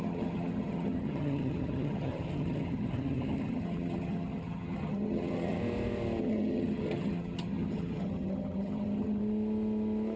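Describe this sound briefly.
BMW E36 M3's 3.0-litre straight-six engine under hard acceleration, heard inside the cabin, its pitch climbing slowly and steadily.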